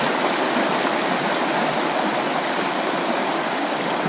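Steady rushing of a shallow river running over a stony riffle.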